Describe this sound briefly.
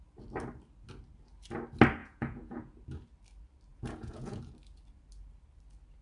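Plastic-wrapped lollipops rustling in the hand and knocking down onto a wooden tabletop as they are laid out, in several short bursts of crinkling and clacks.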